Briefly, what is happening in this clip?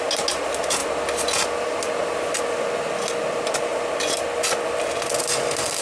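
Thin wire overheating under test current: its insulation crackles and sizzles as it smokes, over a steady hum.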